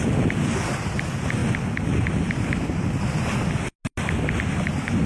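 Wind buffeting the microphone over water rushing past a moving sailboat's bow, with a faint high tick repeating a few times a second. The sound cuts out briefly twice, about four seconds in and near the end.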